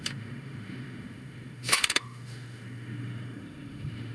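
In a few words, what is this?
rifle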